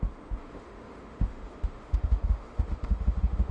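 Muffled thuds of typing on a computer keyboard, heard as a few scattered knocks and then a quick run of about eight to ten a second from about one and a half seconds in.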